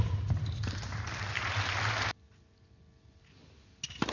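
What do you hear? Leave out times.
Tennis rally on an indoor hard court: rackets strike the ball, it bounces on the court and shoes squeak, in a reverberant hall.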